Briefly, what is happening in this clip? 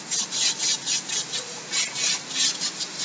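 Blackboard duster wiping chalk off a blackboard in quick back-and-forth strokes, a rhythmic dry rubbing swish.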